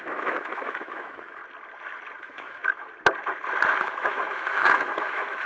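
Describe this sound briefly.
Sea kayak being paddled through choppy water: paddle blades splashing in and water slapping and gurgling against the hull.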